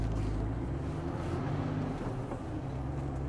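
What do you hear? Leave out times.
Articulated lorry's diesel engine heard from inside the cab, pulling away from a stop.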